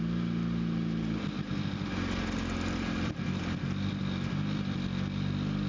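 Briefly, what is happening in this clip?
Off-road vehicle engine running while driving across sand.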